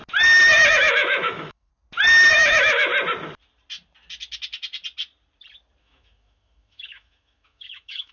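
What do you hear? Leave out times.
A run of different animal calls, one after another. Harsh pitched calls come first.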